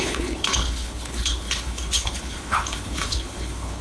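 Plastic tank valve being twisted by hand onto the Teflon-taped threaded fitting of a reverse osmosis storage tank: faint, scattered small clicks and scrapes, a little louder at the start.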